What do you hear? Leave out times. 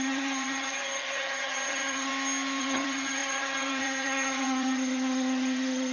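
Corded electric sander running steadily on a wooden kitchen cabinet frame, a constant motor hum under the hiss of sandpaper, sanding the frame before it is painted.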